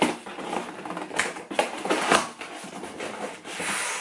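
Cardboard shipping box being pulled open by hand: its packing tape and flaps crackle and scratch in a string of short, sharp sounds, with a longer rustle near the end.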